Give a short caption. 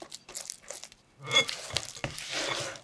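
Spatula stirring and folding flour and nuts into melted chocolate in a glass bowl, making a thick cookie batter.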